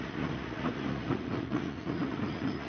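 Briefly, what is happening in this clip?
A school marching drum band of snare-type drums playing a fast, steady parade beat.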